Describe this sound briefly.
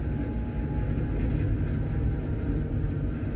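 Electric tram running along its track, heard from the cab: a steady rumble of wheels on rails with a high, even whine through most of the run.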